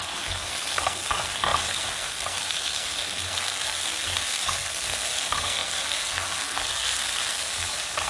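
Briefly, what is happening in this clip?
Finely chopped onion and potato sizzling in oil in a nonstick pan while a silicone spatula stirs them.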